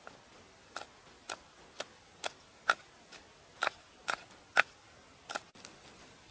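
Knife chopping fresh red chilies on a wooden cutting board: about ten sharp chops, roughly two a second, that stop near the end.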